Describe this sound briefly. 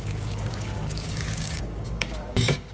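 Water poured from a glass jug onto the soil of potted plants.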